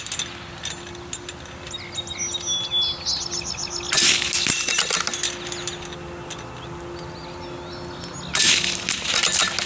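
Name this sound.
rifle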